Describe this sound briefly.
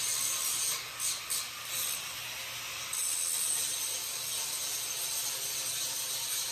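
Steady, harsh noise of metalworking on a steel car frame.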